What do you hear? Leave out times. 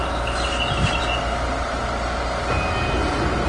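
Tokyu 2020 series train's Mitsubishi full-SiC MOSFET VVVF inverter and traction motors running loudly, a steady hum of several tones over the low rumble of the wheels on the rails, heard from inside the car.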